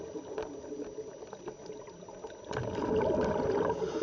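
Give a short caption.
Scuba divers breathing through their regulators underwater.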